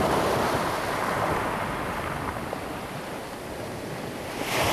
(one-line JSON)
{"title": "Jimowzod, Koto island - Sound of the waves", "date": "2014-10-30 08:51:00", "description": "At the beach, Sound of the waves\nZoom H2n MS +XY", "latitude": "22.04", "longitude": "121.53", "altitude": "10", "timezone": "Asia/Taipei"}